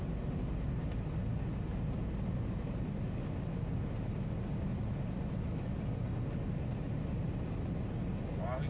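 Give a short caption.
Steady low drone of a Scania R440 truck's diesel engine and road noise heard inside the cab while cruising on the highway.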